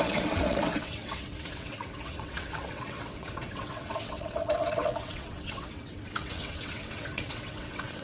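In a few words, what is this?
kitchen tap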